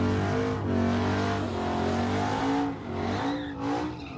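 Car engine revving hard at the drag strip's starting line, with tyres squealing and spinning in a burnout. The sound drops back about three seconds in.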